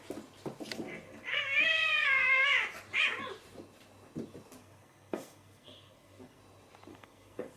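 Two young cats fighting: about one and a half seconds in, one lets out a loud wavering yowl lasting over a second, followed by a shorter cry. Scattered knocks and clicks of the scuffle sound around it, and it goes quieter after about four seconds.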